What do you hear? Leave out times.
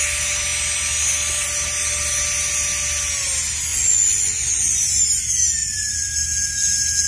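Mastercarver Micro-Pro micromotor carving handpiece running with a pretty quiet high whine.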